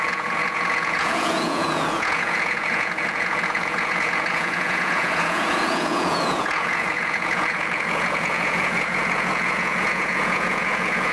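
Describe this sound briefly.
Hummer H1 6.5L turbo-diesel V8, freshly rebuilt, running steadily on a test stand.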